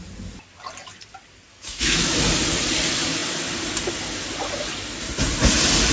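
Water poured onto a bed of glowing charcoal, hissing and sizzling loudly as it flashes to steam and quenches the embers. The hiss starts suddenly about two seconds in and swells again near the end, after a few faint ticks from the embers.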